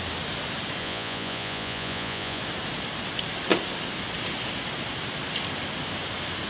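Steady rushing noise in the background, with one sharp knock about halfway through as a truck cab shock absorber is pushed into its coil spring on a steel base.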